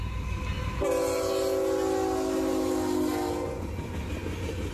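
Diesel freight locomotive, a CSX ET44AH, sounds one long blast on its multi-chime air horn about a second in, lasting about two and a half seconds, over the steady low rumble of its engine. After the horn stops, the train's rolling noise takes over as it passes through the crossing.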